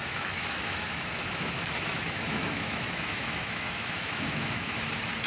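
Large ro-ro ferry's engines running steadily as it moves in to berth, heard as an even mechanical noise with a faint steady hum.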